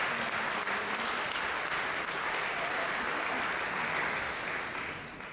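Audience applauding steadily, the clapping fading out over the last second or so.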